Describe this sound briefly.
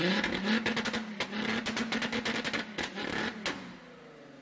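Mid-mounted VW VR6 engine in an Acura Integra revving.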